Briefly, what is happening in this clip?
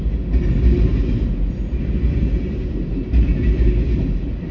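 A train rolling past at close range: a steady rumble of wheels on rail.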